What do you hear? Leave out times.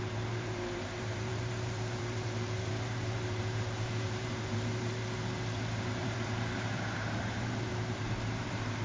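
Truck-mounted crane's engine and hydraulics running steadily while the grapple-saw boom works: a constant low hum with a faint steady whine above it.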